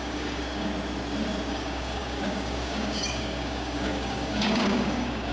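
Charcoal briquette extruder running with the steady hum of its electric motor and gear drive. A metal scoop clinks once against a steel bowl about three seconds in, then knocks and scrapes in it more loudly near the end.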